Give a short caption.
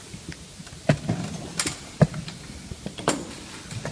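Plastic chess pieces knocked down on the board and the chess clock's button pressed during fast play.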